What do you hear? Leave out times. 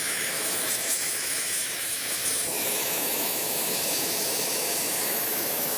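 Oxy-fuel torch flame hissing steadily as it heats a piece of steel in a vise to red heat for bending.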